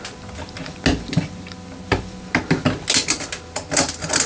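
A knife blade picking and cutting into an old, brittle rubber tire on a wooden wheel: irregular small clicks and crackles. They come more thickly in the second half.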